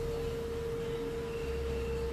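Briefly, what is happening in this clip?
A steady pure tone held at one pitch, the loudest sound throughout, with a few faint clicks.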